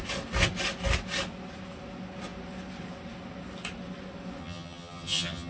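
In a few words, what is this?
paper towel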